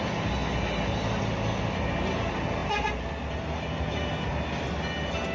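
Inside the cabin of a Hino AK8 diesel bus under way: steady engine and road drone, with a horn giving two short toots about three seconds in.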